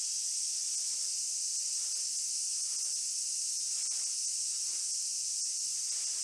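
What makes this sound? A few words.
cicada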